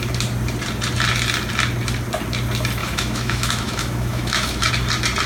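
Kitten claws clicking and scratching on cardboard and a hard floor: quick irregular ticks and rustles, thickest about one and a half seconds in and again near the end, over a steady low hum.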